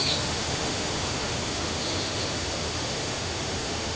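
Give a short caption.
Wind blowing through trees as a steady hiss, with several small birds calling.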